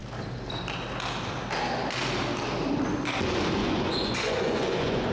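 Table tennis rally: the ball clicking sharply off the bats and the table in quick succession, about two hits a second, with a few short shoe squeaks on the hall floor.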